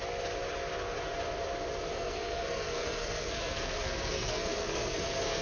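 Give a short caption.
Steam locomotive's chime whistle sounding a chord of several notes.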